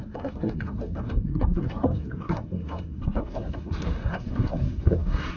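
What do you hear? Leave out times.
Electric trolling motor humming steadily as a small boat creeps along at walking pace.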